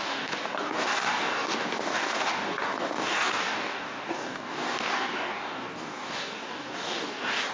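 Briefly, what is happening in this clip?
Hockey skate blades scraping across ice in repeated hissing strokes as a goaltender pushes across his crease, with scattered sharp clicks and knocks on the ice.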